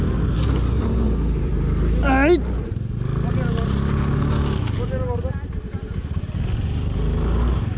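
A motor scooter's engine running on a rough climb, its pitch drifting up and down, with a person calling out loudly over it about two and a half seconds in and a shorter call about five seconds in.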